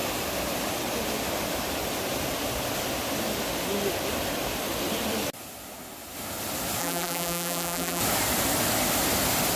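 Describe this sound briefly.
Rushing water of a mountain waterfall and stream in a rocky gorge, a steady full hiss.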